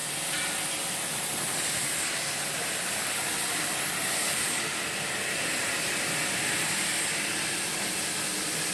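Steady hiss and even mechanical running noise of a 3-in-1 water bottle filling line and its bottle conveyor in operation.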